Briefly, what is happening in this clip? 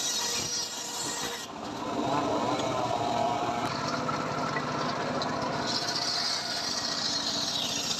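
Homemade bench circular saw ripping old teak planks lengthwise.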